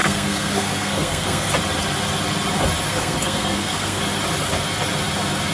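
Samsung front-loading washing machine tumbling wet laundry in its prewash: a steady low motor hum with the swish of the turning drum and a few faint ticks.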